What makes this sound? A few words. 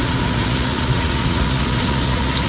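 hum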